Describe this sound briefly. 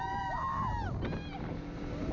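Motorboat running fast across open water, its engine and hull noise mixed with heavy wind buffeting on the microphone.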